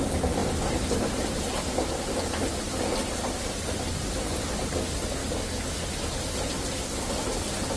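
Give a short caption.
Steady rain pouring down during a thunderstorm, a dense even hiss of drops on pavement and leaves, with a continuous low rumble underneath.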